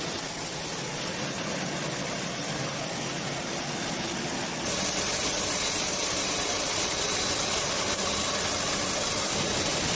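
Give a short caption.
Yarn spinning and twisting machines running, a steady, dense mechanical noise.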